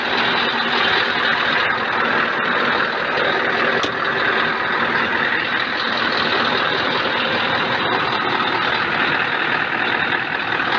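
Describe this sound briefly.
Scania R580's 16-litre V8 diesel engine running steadily at idle.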